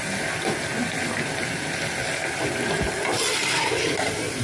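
Wheat-flour bajjis deep-frying in hot oil in a steel kadai, a faint steady sizzle, with a slotted steel ladle stirring and clinking in the pan. A little after three seconds in the sizzle and scraping briefly get louder as the ladle scoops up the fried fritters.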